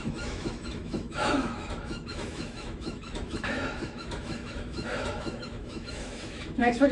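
A woman breathing hard after a high-intensity jumping interval: short, breathy exhales every second or two, with faint squeaky sounds.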